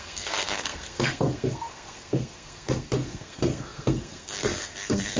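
Felt-tip marker writing on a whiteboard: a string of short, faint strokes, about two a second.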